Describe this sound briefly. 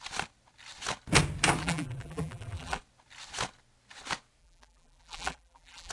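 A string of sharp knocks and clatters, unevenly spaced.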